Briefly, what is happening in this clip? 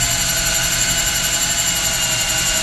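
Small cue-repair lathe motor running with a steady whine.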